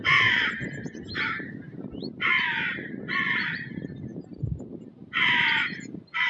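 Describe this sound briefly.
A flock of birds calling over and over.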